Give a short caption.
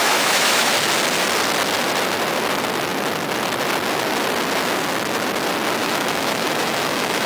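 Helicopter in flight: steady, loud engine and rotor noise.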